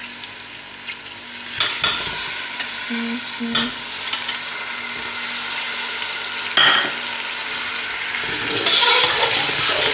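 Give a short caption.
Beef pieces sizzling as they fry in hot oil and ginger-garlic paste in a pressure cooker, stirred with a metal spatula that clacks sharply against the pot a few times.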